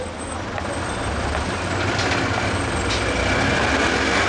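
Street traffic: cars driving past with a steady low engine rumble. The noise of the traffic swells gradually toward the end, and there is a faint click about half a second in.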